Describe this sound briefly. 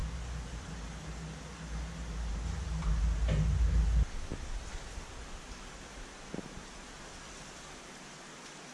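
Water in a large aquarium churned by a person netting a big fish, heard as a loud, low, muffled rumble with thumps.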